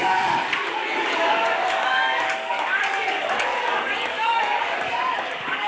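Church congregation's many voices shouting and praising together, with one man's voice on the microphone among them. The voices fill a reverberant hall.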